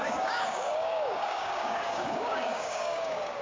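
Basketball crowd in the stands: voices shouting and whooping, rising and falling in pitch, over a steady crowd din.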